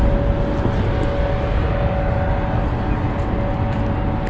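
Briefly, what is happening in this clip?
Steady outdoor street background: a low rumble with a constant mechanical hum held at a few fixed pitches throughout.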